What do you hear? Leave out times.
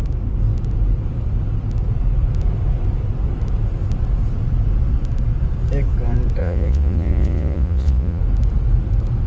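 Road and engine noise inside a moving car's cabin: a steady low rumble.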